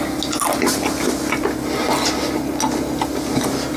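A person biting off and chewing a piece of tough dried-meat jerky close to the microphone: faint, irregular clicks and crunches of chewing.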